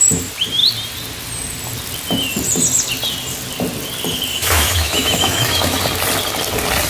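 Thick meat sauce bubbling in a steel pot and stirred with a wooden spatula, with soft knocks and scrapes that grow busier about two-thirds of the way through. Birds chirp faintly in the background.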